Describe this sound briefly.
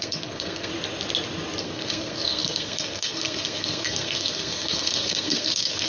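Cumin seeds heating in oil in a nonstick frying pan, giving scattered small crackles and pops over a steady low hum.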